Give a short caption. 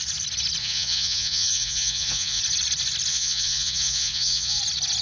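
Nestlings in a nest burrow begging in a continuous high-pitched, hiss-like chorus.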